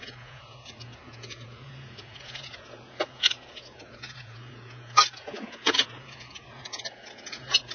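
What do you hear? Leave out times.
Metal hand tools and bolts clinking against motorcycle engine parts.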